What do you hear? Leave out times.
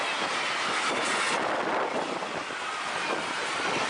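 Freight train of container wagons carrying tank containers passing close by at speed.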